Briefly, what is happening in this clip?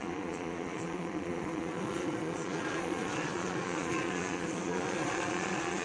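A pack of ASCS sprint cars with 360 cubic-inch V8 engines racing on a dirt oval, the engines running hard together in a steady mass of noise.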